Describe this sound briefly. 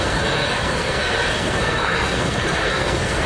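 Empty coal cars of a long freight train rolling past, a steady rattle and rumble of steel wheels on rail with no let-up, and a faint high squeal wavering in and out above it.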